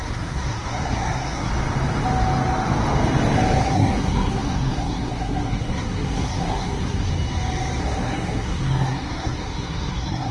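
Japanese ambulance's two-tone siren (pii-poo) repeating its high-low cycle about once every second and a bit, heard over steady road traffic. A vehicle passes loudly about three and a half seconds in.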